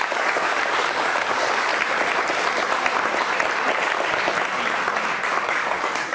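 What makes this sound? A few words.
applause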